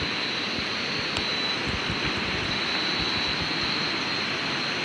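Steady rushing of river water under the bridge, with low fluttering buffets like wind on the microphone and a thin high-pitched whine held through it.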